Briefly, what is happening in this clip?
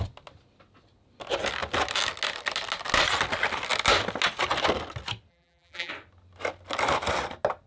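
A cardboard Funko Pop box and its clear plastic tray being opened and handled: sharp clicks and taps from flaps and plastic, with stretches of rustling and scraping.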